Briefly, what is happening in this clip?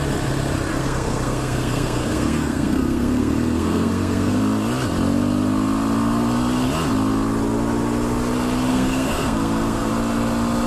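ATV (four-wheeler) engine pulling away and accelerating through four gear changes. Its pitch climbs and dips briefly at each shift.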